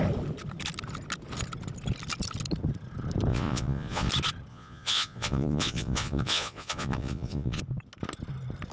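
Cordless impact driver rattling in short bursts as it loosens bolts on a Kawasaki Fury 125 motorcycle engine, with light metallic clinks of bolts and tools in between.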